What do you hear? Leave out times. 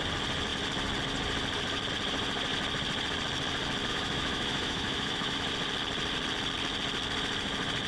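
Multirotor drone's electric motors and propellers running at a steady hover, heard from the camera on board: an unchanging high whine over a lower hum.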